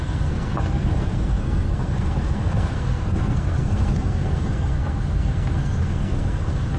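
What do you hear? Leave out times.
Car driving on a gravel mountain road, heard from inside the cabin: a steady low rumble of engine and tyres on gravel.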